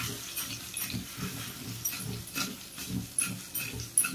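Non-stick kadhai shaken back and forth over a gas burner, its base scraping and grinding on the grate in a rhythm of about twice a second while the patra rolls and tempering seeds slide around inside, with light ticks.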